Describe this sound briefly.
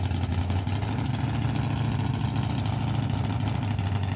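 A 2001 Ford Mustang GT drag car's V8 idling loudly.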